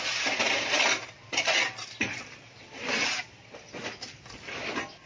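Steel mason's trowel scraping wet pure-cement finish mortar off a metal float and onto a wall top: about five separate metal-on-metal scrapes.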